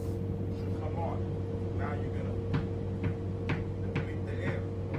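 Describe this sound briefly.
A man talking over a steady machine hum, with a low drone and a higher steady tone underneath his voice.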